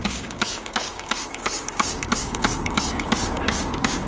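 Hand trigger spray bottle squeezed over and over, each pull giving a short spritz of soapy water onto the leaves, a few spritzes a second.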